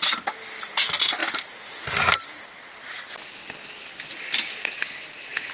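Metal cookware and utensils clattering and knocking as they are handled, with a heavier knock a little over one and a half seconds in and a few lighter clicks near the end.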